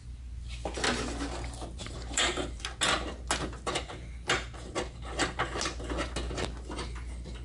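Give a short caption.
Hands fitting an aftermarket headlight into a car's front end.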